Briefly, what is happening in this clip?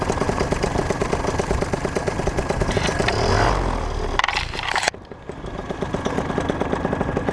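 A small engine running steadily with a fast, even pulse.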